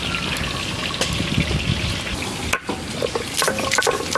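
Garlic cloves being crushed with a stone roller on a stone grinding slab (shil-nora): a single knock just before three seconds in, then a quick run of sharp cracks and crunches from about three and a half seconds in. Before that, a low steady hiss.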